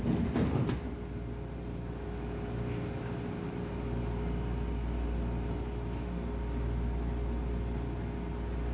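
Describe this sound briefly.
Electric train running slowly.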